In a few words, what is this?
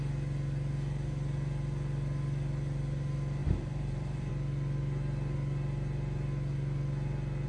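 machine hum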